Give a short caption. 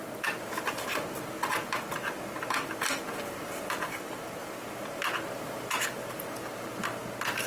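Light clicks and taps at irregular intervals as a CPU cooler backplate and its four mounting bolts are handled and fitted through the back of a motherboard.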